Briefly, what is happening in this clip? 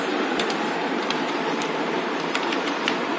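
Steady mechanical whir.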